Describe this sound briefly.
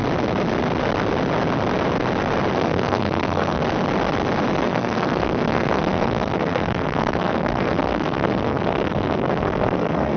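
Steady wind noise buffeting the microphone of a handlebar-mounted camera on a motorcycle at road speed, with the 1991 Suzuki GSX750F Katana's inline-four engine buried under it.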